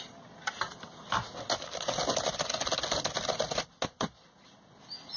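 Rapid run of small plastic clicks and rattles from hands working a USB cable plug at a camera drone's port, ending in two sharp clicks. A few short, high rising chirps near the end.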